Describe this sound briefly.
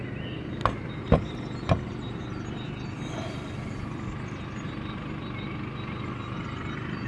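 Outdoor background with scattered sharp clicks and knocks as tools and tiles are handled.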